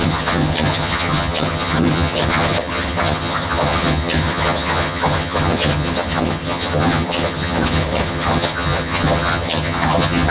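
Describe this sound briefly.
Horses chewing grain: a run of irregular clicks and crunches from their chewing.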